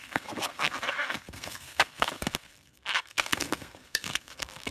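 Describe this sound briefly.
Plastic bubble wrap crinkling and crackling, with foam packing peanuts rustling, as hands dig through a packed shipping box and unwrap a bottle.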